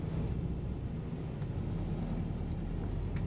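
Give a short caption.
Volvo B5TL double-decker bus heard from inside the saloon while under way.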